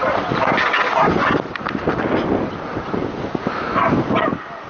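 Dogs barking on and off.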